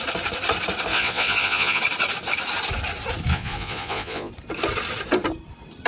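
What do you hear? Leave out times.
Stiff-bristled hand brush scrubbing grimy plastic TV cabinet parts wet with soapy water, in rapid back-and-forth strokes.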